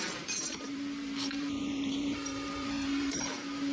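A few sharp metal clinks of hand tools and transmission parts over a steady machine hum, as bolts are worked loose on a Ford 4R75E automatic transmission.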